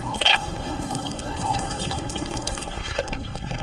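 Water splashing and trickling around a large redfish held by its jaw at the surface, with two short sharp splashes in the first half-second, then steady sloshing.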